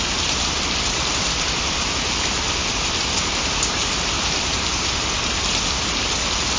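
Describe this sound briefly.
Steady rain with faint scattered drop ticks, a recorded rain track used as the cover sound over subliminal affirmations.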